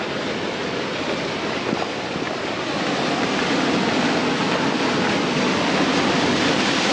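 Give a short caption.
Ocean surf breaking on a rocky shore, a steady wash that swells and fades in slow surges, with wind buffeting the microphone.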